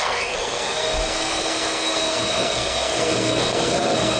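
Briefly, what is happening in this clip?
Electric hand mixer beating pancake batter.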